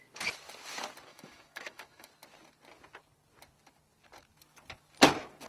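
A car's rear hatch slammed shut about five seconds in, one sharp bang that is the loudest sound, after scattered clicks and rustling, with a short rustling burst about half a second in.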